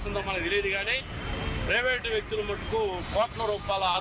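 A person speaking over a steady low hum of road traffic.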